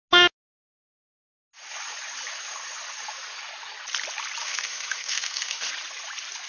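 Shallow stream flowing and trickling over rocks and sandbags, a steady rushing splash that starts about two seconds in and grows busier and more splashy from about four seconds.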